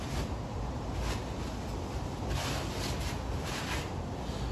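Low room noise with a few soft, brief rustles of hands handling parts.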